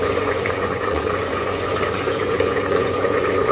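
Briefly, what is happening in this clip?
Ash gourd curry simmering in a covered wok on a gas burner.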